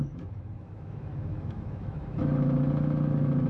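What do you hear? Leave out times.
International 9400 heavy truck's diesel engine running steadily under load, heard from inside the cab.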